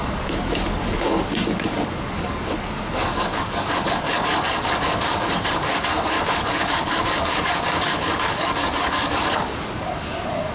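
Stepped drill bit's cutting edge rubbed back and forth on an oil stone to sharpen it: a fast, even scraping rhythm of several strokes a second that stops abruptly about nine and a half seconds in. A few light knocks near the start.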